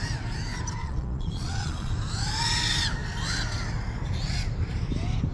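Crows cawing, a quick series of harsh caws, the loudest a little under halfway through, over a steady low wind rumble.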